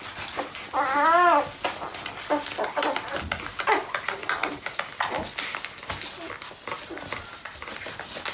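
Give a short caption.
Newborn puppies nursing, with many small wet suckling clicks.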